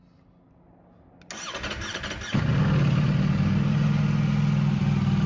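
Ducati Panigale V4S's 1100cc V4 engine on its stock exhaust being started: the starter cranks for about a second from one and a half seconds in, then the engine catches and settles into a loud, steady idle.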